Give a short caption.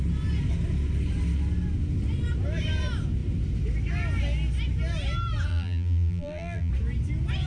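Riders' voices, indistinct chatter and long drawn-out squeals, over a steady low rumble on a Slingshot reverse-bungee ride.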